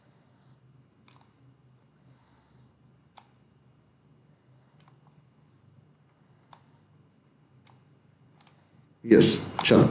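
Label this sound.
computer mouse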